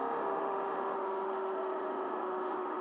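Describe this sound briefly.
Rooftop electric motor siren winding down after sounding the fire-brigade alarm, its wail sliding slowly lower in pitch and fading away.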